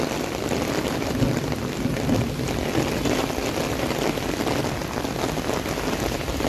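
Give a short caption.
Heavy downpour of rain falling steadily and densely onto the street and paving.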